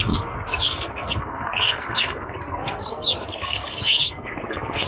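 Birds chirping: many short, high calls, some quick downward sweeps, overlapping faintly over a steady low background hiss.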